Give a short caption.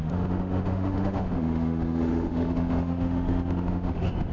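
Benelli TNT 300 parallel-twin running steadily through its Leo Vince Cobra aftermarket exhaust at cruising speed.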